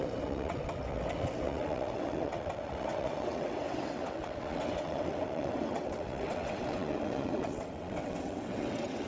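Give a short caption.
Vietnam Railways D20E diesel locomotive passing close.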